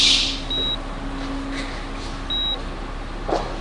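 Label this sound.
patient monitor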